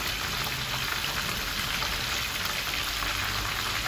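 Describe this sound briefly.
Croaker fish pieces deep-frying in hot oil in a pan: a steady sizzle with fine crackling.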